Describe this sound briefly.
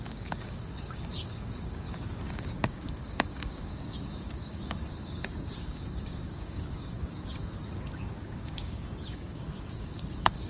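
Outdoor ambience in rain: a steady soft wash of noise with small birds chirping continuously, and a few sharp ticks.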